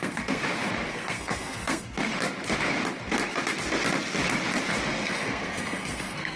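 Aerial fireworks bursting overhead: a rapid run of sharp bangs and crackles, densest in the middle and thinning out near the end.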